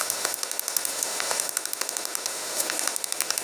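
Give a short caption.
A nata (Japanese hatchet-knife) chopping and shaving a wooden stick held against a wooden stump.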